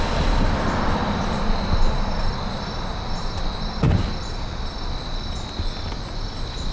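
SUV's engine and tyres fading as it pulls up and stops, then a car door shutting with one sharp thud about four seconds in, over a steady high drone of insects.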